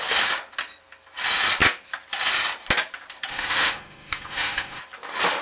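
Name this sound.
inspection camera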